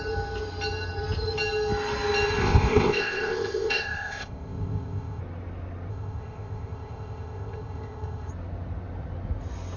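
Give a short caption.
MBTA commuter rail push-pull train rolling slowly into a station, cab car leading, with a steady low rumble.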